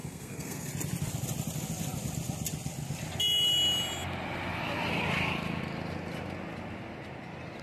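Road traffic. A small engine runs with a low, rapid pulsing, then a short horn beep sounds about three seconds in, the loudest sound. An auto-rickshaw then passes close by, its sound swelling and fading away.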